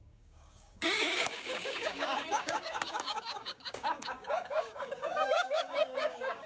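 A group of men break out laughing about a second in, then keep on laughing and chuckling loudly.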